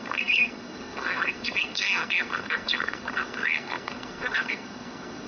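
Pet budgerigar chattering: a quick run of short squeaky chirps and warbles over a steady hiss, stopping about four and a half seconds in.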